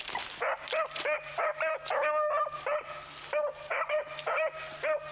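Two beagles giving tongue on a scent line: about a dozen short, high yelping barks with one longer drawn-out call near the middle, dying away shortly before the end.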